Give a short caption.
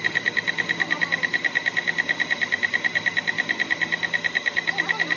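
Metal lathe spinning a truck driveshaft end while a center drill in the tailstock cuts into its face.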